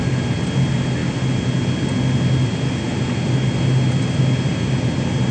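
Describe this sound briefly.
ATR 72-600's Pratt & Whitney Canada PW100-series turboprop and its spinning propeller running steadily, heard from inside the cabin: a low, even drone with a thin steady high whine above it.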